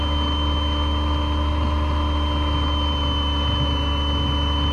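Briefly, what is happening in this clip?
Electric motor and propeller of an RC airboat, heard from a camera mounted on board.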